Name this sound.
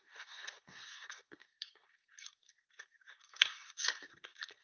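chewing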